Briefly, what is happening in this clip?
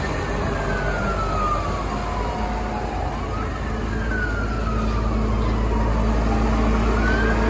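Fire truck siren wailing: each cycle rises quickly.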